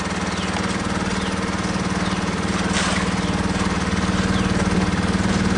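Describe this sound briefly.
A boat's engine running steadily with a low, even hum.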